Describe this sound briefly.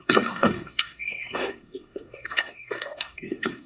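A person eating with their hands.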